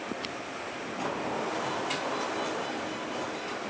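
KORAIL Airport Railroad electric train heard from inside the car, moving slowly alongside a station platform: a steady rumble and hiss of running gear, with a couple of sharp clicks.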